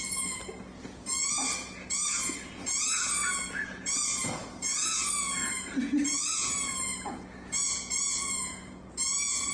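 A chihuahua howling in a string of short high-pitched calls, about one a second, mixed with the high peeping of ducklings. Near the end one call slides down into a lower whine.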